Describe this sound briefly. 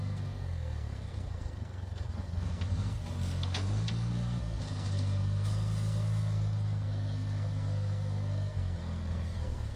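Wheel loader's diesel engine running, its revs rising and falling again and again as it works.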